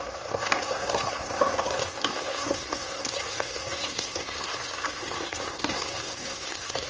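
Beaten egg sizzling and crackling in hot oil in a nonstick pan. Partway through, a wooden spatula stirs and scrapes as the egg is scrambled.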